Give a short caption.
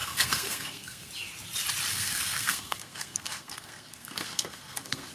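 Chickens clucking faintly.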